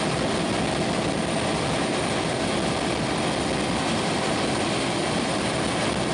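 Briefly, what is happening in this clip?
Helicopter in flight heard from inside the cabin: a loud, steady drone of rotor and engine noise with a few faint steady whining tones running through it.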